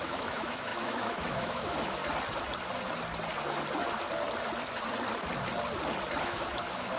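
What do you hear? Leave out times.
Water gushing steadily from a fountain, a constant rushing splash with no breaks.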